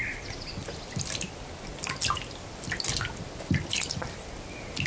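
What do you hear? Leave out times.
Young Eurasian coot bathing in a shallow plastic tray of water, splashing and flicking water in irregular bursts. Now and then a chick gives short high peeping calls.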